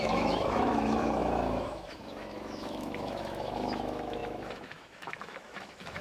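African elephants calling: a loud, deep rumbling roar for about two seconds, then a softer rumble until about four and a half seconds in. These are greeting calls between herd members.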